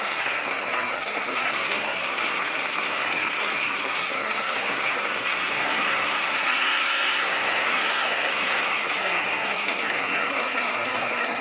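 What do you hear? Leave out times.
KTM 1050 Adventure's V-twin engine running under way, its pitch slowly rising and falling with the throttle, under a steady rush of wind and tyre noise from the moving bike.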